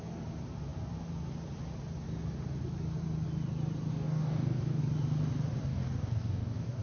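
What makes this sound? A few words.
engine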